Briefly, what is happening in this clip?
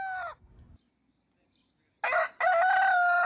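Roosters crowing.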